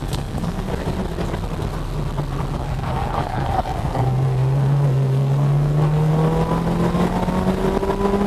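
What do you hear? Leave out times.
Small four-cylinder hatchback's engine heard from inside the cabin at speed on track.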